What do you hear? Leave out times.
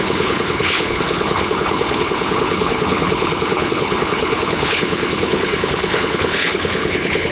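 Portable concrete mixer's engine running steadily with a fast even beat. Now and then a shovel scrapes and iron pans knock as concrete is loaded into them.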